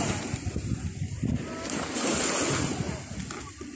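Sea surf washing onto a beach, its hiss swelling and fading, with wind buffeting the microphone.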